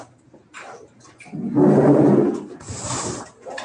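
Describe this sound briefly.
Three drawn-out, pitched animal cries, loud, with a short hiss between the first two.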